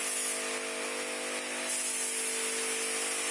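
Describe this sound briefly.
Gravity-feed paint spray gun hissing as it sprays clearcoat onto a car body, over the steady hum of a running motor.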